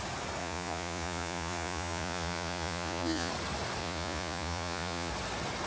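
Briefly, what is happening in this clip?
Running water of a rocky mountain stream and small waterfall, a steady hiss.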